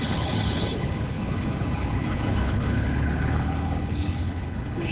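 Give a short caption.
Street traffic running steadily, with vehicle horns honking.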